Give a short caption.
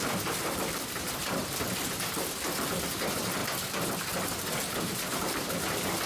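Steady rain on a corrugated tin roof: an even hiss broken by many sharp individual drop taps on the metal, with birds calling in the background.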